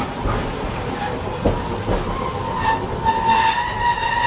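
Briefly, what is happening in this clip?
Vintage Hiroshima Electric Railway 570-series tram running, heard from the driver's cab: a few knocks of the wheels over the rails.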